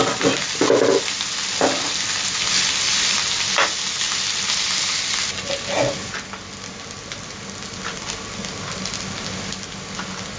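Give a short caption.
Vegetables and spices frying in oil in a frying pan, sizzling steadily, while a metal slotted spatula stirs and scrapes against the pan with short knocks.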